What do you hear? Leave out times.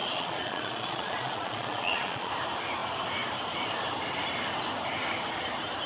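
Steady wetland chorus of many birds calling and chattering, a dense mix of short calls with no single call standing out.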